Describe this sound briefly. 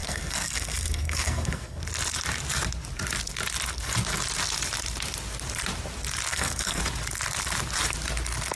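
Crunchy slime packed with small beads being squeezed and kneaded by hand, giving a run of irregular crackling, popping clicks.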